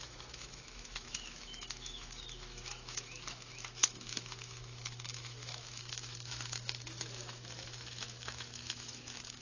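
Whole-pig charcoal rotisserie running: a steady low hum under scattered small crackles and ticks. A bird chirps a few times, briefly, about one and a half seconds in.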